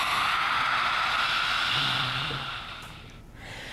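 A long, forceful open-mouthed 'ha' exhale of lion's breath (simhasana), made with the tongue stretched out and down, a strong breathy rush like fogging up a window. It fades out about three seconds in.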